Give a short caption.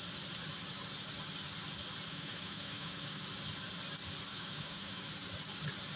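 Cubed tempe frying in a little oil in a wok: a steady sizzle with faint scattered pops.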